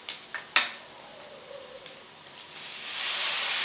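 A few light knocks on the kadai, then chopped tomatoes sizzling as they go into hot butter and onions, the hiss swelling loudly about three seconds in.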